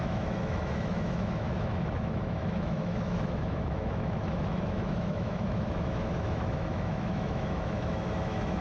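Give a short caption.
Airwolf powered parachute's engine and propeller running steadily in flight.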